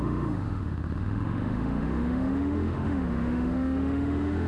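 Harley-Davidson Dyna Fat Bob's V-twin engine at full throttle down a drag strip: the pitch climbs, falls at an upshift about three seconds in, climbs again and falls at another shift near the end.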